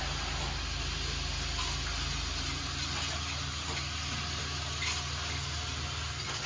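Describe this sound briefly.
Vibratory bowl feeder of a lotion-pump assembly machine running with a steady low hum, loose metal coil springs rattling and jingling continuously as they are shaken along the bowl's track.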